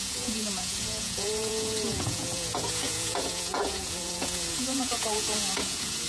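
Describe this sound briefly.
Food sizzling as it cooks, a steady hiss.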